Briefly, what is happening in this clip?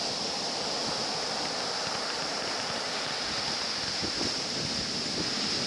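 Ocean surf breaking and washing up a sand beach, a steady rush of waves.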